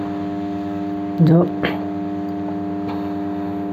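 Steady electrical mains hum with a ladder of evenly spaced overtones, interrupted once by a short sung syllable about one and a half seconds in.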